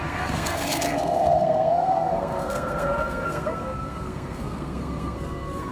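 Film sound mix of a police siren wailing over a low steady rumble, its pitch sliding slowly down through the second half.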